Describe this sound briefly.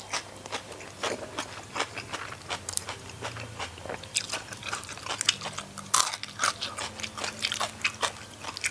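A person chewing and biting food close to the microphone: wet mouth clicks and crunches of rice, raw cucumber and salted fish eaten by hand.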